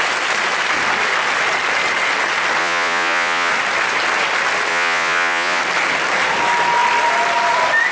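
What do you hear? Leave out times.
A large concert audience applauding steadily and at length after a performance.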